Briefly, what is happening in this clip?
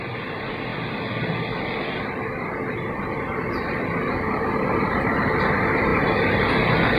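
Rasam boiling and frothing in a steel pot, a steady bubbling hiss that grows slowly louder, with a steady hum underneath.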